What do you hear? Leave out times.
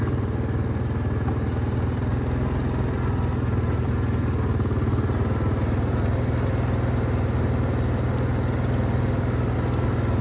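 A farm vehicle's engine running steadily at low speed.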